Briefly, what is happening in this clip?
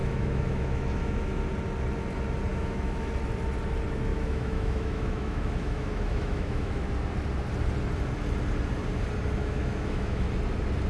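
Steady road noise of a car driving at highway speed, heard from inside the cabin: a continuous low rumble of tyres and engine, with a faint hum that drifts slightly in pitch.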